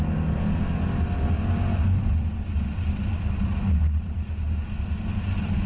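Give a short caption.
2017 Ford Mustang GT's 5.0-litre V8, heard from inside the cabin, driven hard on a race track: the engine note climbs and falls over and over, with several brief drops where the driver shifts or lifts off for a corner.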